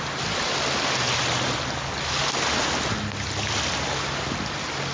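Small waves washing up and drawing back on a sandy beach, the wash swelling and ebbing every second or two, with a low steady drone underneath.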